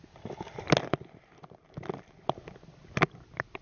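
Water splashing and slapping as a scuba diver steps off a boat's stern into the lake and small waves hit the surface. There are several short sharp slaps, the loudest about a second in and about three seconds in.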